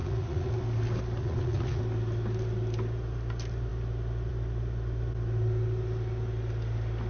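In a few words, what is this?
excavator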